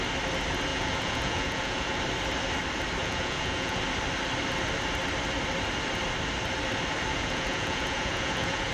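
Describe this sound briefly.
Cockpit noise of a Fouga Magister jet trainer in flight: its twin Turbomeca Marboré turbojets and the airflow over the canopy make a steady rushing drone with a few steady whining tones on top.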